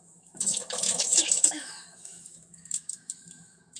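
Water splashing into a stainless steel kitchen sink. It starts about half a second in and is loudest for the next second or so, then trails off into scattered small splashes and drips.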